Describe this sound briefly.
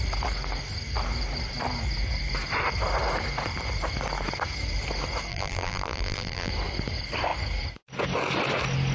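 Steady high chirring of night insects, with footsteps and rustling on a dirt path and a few sharp clicks.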